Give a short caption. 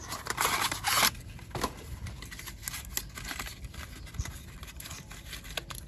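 Small cardboard toy box being opened by hand.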